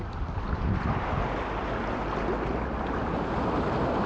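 Steady rush of shallow seawater washing and lapping around people wading, with wind rumbling on the microphone.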